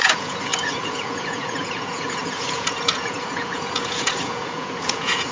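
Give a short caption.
A few sharp clicks and taps from handling the small plastic quadcopter and plugging its battery connector in, over a faint steady hum.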